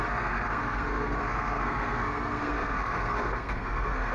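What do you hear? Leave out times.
Zetor Proxima 65 tractor's diesel engine running while working with a cultivator.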